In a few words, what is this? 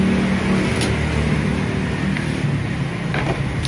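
motor hum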